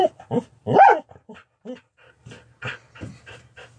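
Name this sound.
dog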